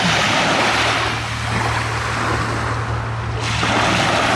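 Ocean surf washing onto a beach. A wave swells in about half a second in and fades away, and a second one builds near the end.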